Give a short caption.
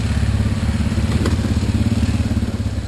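ATV engine running under load as the quad climbs over a rough, rooty dirt trail, with knocks and rattles from the bumps.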